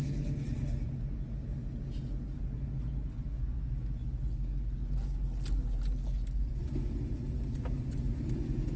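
1986 Chevrolet K10's 350 V8 with headers, heard from inside the cab while driving slowly: a steady low exhaust rumble that rises a little in pitch about six and a half seconds in.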